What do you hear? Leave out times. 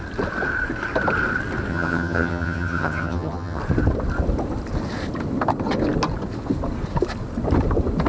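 Wind buffeting the microphone in a low, uneven rumble, with scattered knocks and clicks from handling a spinning rod and reel.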